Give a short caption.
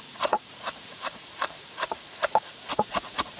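Cleaver chopping garlic on a wooden cutting board.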